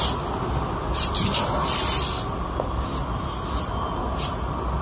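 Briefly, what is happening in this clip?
Chinese ink brush stroking across painting paper, making a dry, hissing scratch. One long stretch of strokes comes first.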